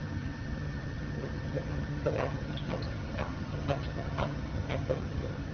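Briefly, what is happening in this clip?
Electric Atlas humanoid robot moving over a hard floor.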